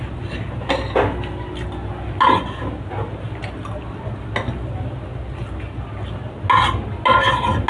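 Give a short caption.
Metal spoon clinking and scraping against a bowl while eating rice, in scattered taps.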